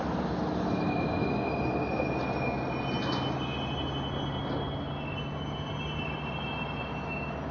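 Rail cars rolling slowly along the track with a steady rumble and intermittent high-pitched steel wheel squeal, several squealing tones overlapping through the middle.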